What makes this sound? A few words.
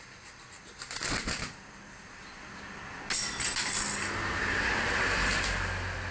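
rooster wings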